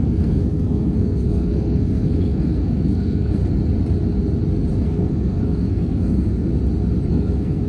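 Steady low rumble of an airliner's engines and rushing air during descent, with a constant droning hum running through it.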